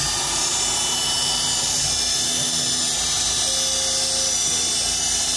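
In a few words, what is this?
CNC mill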